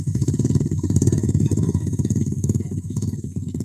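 Motorcycle engine running steadily close by, a fast, even low pulsing.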